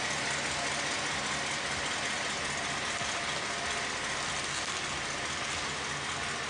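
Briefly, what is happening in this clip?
1964 Mercury Montclair's Ford FE V8 running steadily, with a few brief clicks.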